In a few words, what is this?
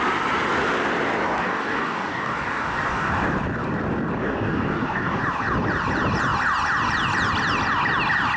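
siren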